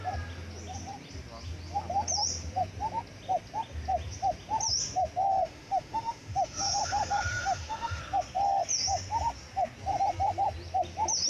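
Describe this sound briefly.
Birds calling.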